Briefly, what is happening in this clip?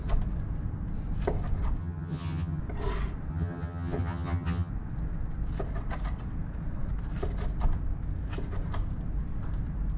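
Chef's knife cutting tempura-fried sushi rolls into pieces on a wooden cutting board: many irregular taps and clicks of the blade meeting the board, over a steady low hum.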